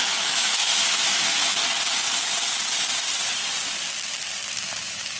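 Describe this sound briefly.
Water poured into a hot frying pan of black beans and caramelized onions, flashing to steam with a loud sizzle and hiss.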